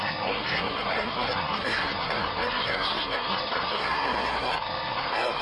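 A loud, steady rush of noise with indistinct voices underneath.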